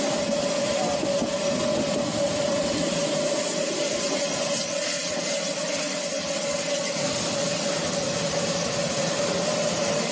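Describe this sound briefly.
Steam hissing steadily from Bulleid West Country class steam locomotive No. 34092 as it draws slowly past.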